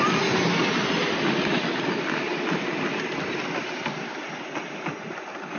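Hard plastic wheels of battery-powered Power Wheels ride-on toys rumbling and clattering over a concrete driveway, growing steadily fainter as the toys drive away.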